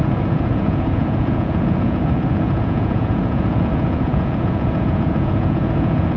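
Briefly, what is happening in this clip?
Electric fan running steadily: a constant, low-weighted brown-noise rush with a steady motor hum at several pitches held underneath, unchanging throughout.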